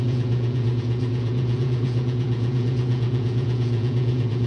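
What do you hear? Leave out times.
1962 RCA Whirlpool LJA70 top-load washing machine running with a steady, loud motor hum.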